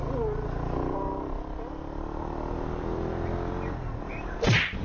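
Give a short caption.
Honda Winner X 150 single-cylinder motorcycle engine running under way with road and wind noise.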